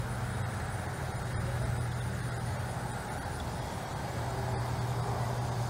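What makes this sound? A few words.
insects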